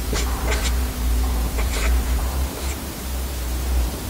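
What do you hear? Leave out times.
Felt-tip marker writing on a sheet of paper: a faint run of short, separate pen strokes, over a steady low hum.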